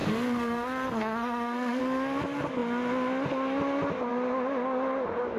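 Renault Clio rally car's four-cylinder engine held at high revs as it accelerates away, its pitch stepping down several times at the upshifts. The sound weakens briefly near the end as the car moves off.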